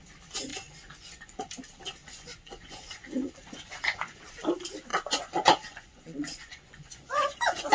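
A litter of puppies eating kibble together from a shared bowl: quiet, scattered chewing, crunching and lapping clicks, with a brief whimper near the end.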